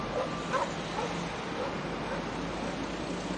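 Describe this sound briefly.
A car's engine running as it pulls up.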